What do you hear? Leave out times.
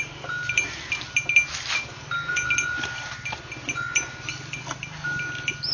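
Calf drinking water from a plastic bucket, with small clicks and knocks over a steady low hum.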